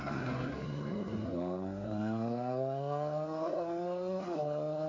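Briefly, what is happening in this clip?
Rally car engines at full throttle on a special stage, revving hard and climbing through the gears so the pitch rises and drops again and again with each shift.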